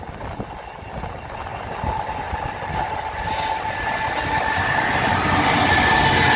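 Freightliner Class 66 diesel-electric locomotive, its EMD two-stroke V12 engine running under load, hauling a train of open box wagons toward and past the listener, steadily growing louder. From about two seconds in, a steady high-pitched squeal from the wagon wheels joins the rumble and holds as the wagons roll by.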